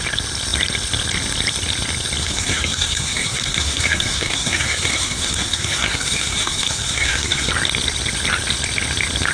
Sound effects > Objects / House appliances
A hydrophone recording of water running from a tap into a kitchen sink.
bathroom, hydrophone, sink, tap, underwater, water